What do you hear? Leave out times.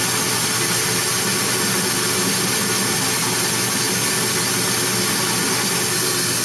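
Shopmaster 2000 lathe, driven by a 3 horsepower treadmill motor, running steadily while a high-speed-steel tool takes a cut along an aluminium bar.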